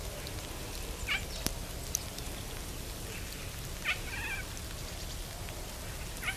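Short high-pitched animal calls, one faint and then two clearer ones about two and a half seconds apart, each a sharp note followed by a quick wavering trill, over a low steady rumble.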